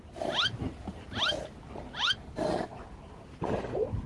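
Golden retriever whining: three short, high, rising squeals about a second apart, followed by softer noises.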